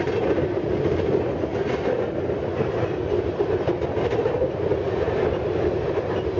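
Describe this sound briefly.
Loaded freight cars of a long coal train rolling past at speed: a steady rumble with wheels clicking rhythmically over the rail joints.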